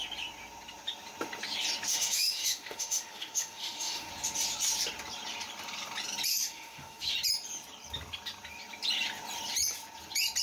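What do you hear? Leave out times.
Nestling chicks calling: many short, raspy chirps repeated irregularly, the begging calls of young birds in the nest, over a faint steady hum.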